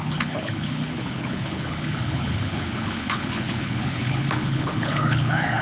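Hands washing vegetables in an aluminium basin of water: water sloshing and dripping as the produce is lifted out, with a few sharp knocks as wet items touch the basin and the plastic basket. This is over a steady low hum, with a short animal call near the end.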